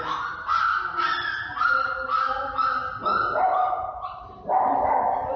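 Dog whining, a quick run of short high-pitched cries that step up and down in pitch, with a louder cry near the end.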